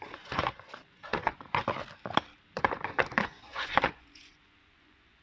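Handling noise close to the microphone: an irregular run of knocks, clatters and rustles from objects being moved on a desk, stopping about four seconds in.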